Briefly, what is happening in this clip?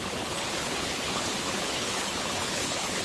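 Steady rush of running spring water.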